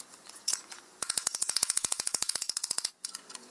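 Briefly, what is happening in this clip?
Steel bolts and spanners clinking and tapping against the steel flange plates of the poles as bolts are set and tightened by hand: an irregular string of sharp metallic clicks.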